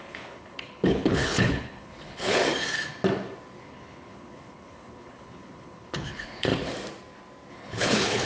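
1833 wooden plow plane handled and turned over on a hardboard bench top: several sharp wooden knocks as it is set down, with two longer sliding, rubbing sounds between them.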